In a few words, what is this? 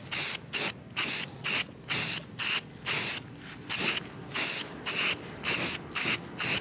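spray can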